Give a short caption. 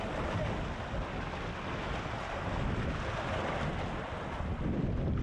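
Rushing white water of a river riffle around a moving canoe, with wind buffeting the microphone as a low rumble.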